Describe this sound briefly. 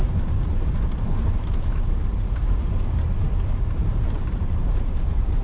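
Car driving a steep stretch of road: a steady low rumble of engine and road noise.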